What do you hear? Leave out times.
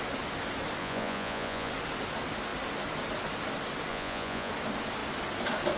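Steady rain falling, an even hiss with now and then a slightly louder spatter of drops.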